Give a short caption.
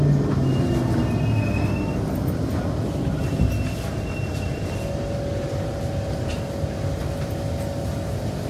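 Kawasaki C151 MRT train heard from inside the car as it slows.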